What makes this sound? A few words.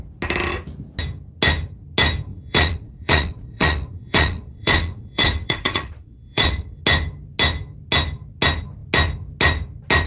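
hammer on anvil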